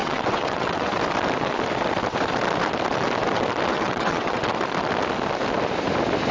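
Steady wind rush with crackling buffeting on the microphone, held out of the window of a moving diesel train, and the train's running noise beneath it.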